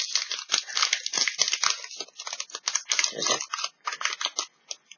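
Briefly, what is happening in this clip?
Foil wrapper of a Pokémon Brilliant Stars booster pack crinkling as it is torn open by hand: rapid, dense crackles with a few brief pauses.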